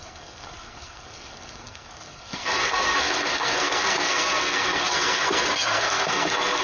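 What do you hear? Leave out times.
Goose hearts frying in rendered goose fat in a mess-tin pot on a camp stove: a steady sizzle with scattered crackles and pops.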